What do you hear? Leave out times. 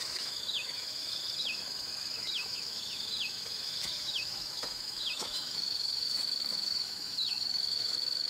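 Insects droning steadily at a high pitch.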